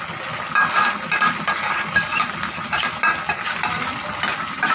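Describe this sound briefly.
Pot of thick toor dal with raw mango simmering on the stove just after the hot tempering was poured in: irregular sputtering pops and crackles over a steady sizzle.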